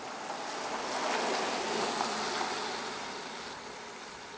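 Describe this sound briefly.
1996 Chevrolet Impala SS driving past on a wet road.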